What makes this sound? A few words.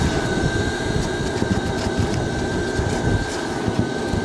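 vacuum cleaner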